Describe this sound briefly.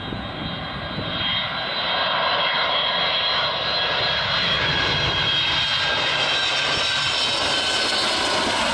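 Delta Boeing 767's twin jet engines on landing approach, passing low overhead.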